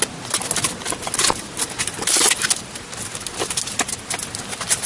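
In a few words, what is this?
packing tape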